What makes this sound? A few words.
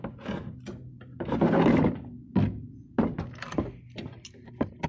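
cordless drill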